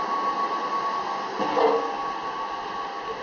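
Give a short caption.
A ventilation fan runs steadily, a rushing noise with a few fixed hum tones, growing slowly fainter.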